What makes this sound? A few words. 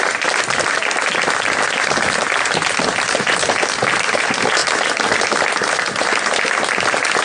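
applause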